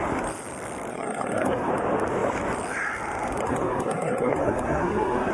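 Steady wind buffeting the microphone over the wash of waves and water around the boat.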